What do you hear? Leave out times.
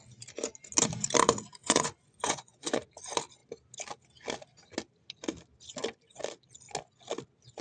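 Freezer frost and ice being chewed.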